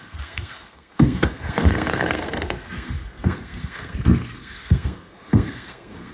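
Broom sweeping snow and grit across a hut floor: scratchy scraping from about a second in, followed by several short knocks, the loudest late on.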